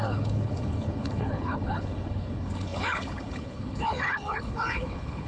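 Riverside outdoor sound: a steady rushing noise of the river and wind, with short, high-pitched calls and shouts of children several times.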